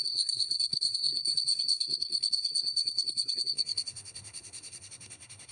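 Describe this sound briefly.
Hand-drill spindle twirled between the palms on a small wooden fire board, the friction-fire drill.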